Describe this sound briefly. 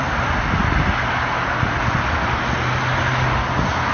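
Road traffic noise.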